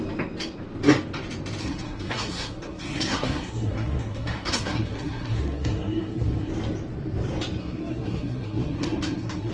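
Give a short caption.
Tram running slowly with a steady electric hum, with irregular sharp clacks and knocks from the running gear.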